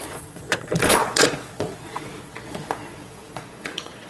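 A house's front door being opened: latch clicks and a couple of knocks, the loudest about a second in, then a few lighter taps.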